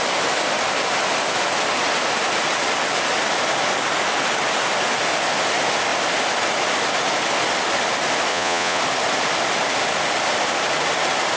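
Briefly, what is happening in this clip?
River water rushing steadily over rocky rapids, an even, unbroken rush of white water.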